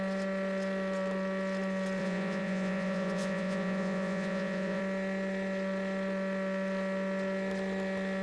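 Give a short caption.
Electric motor and propeller of an EasyStar RC foam plane running at steady high throttle in a climb, a steady whine over a light rush of air.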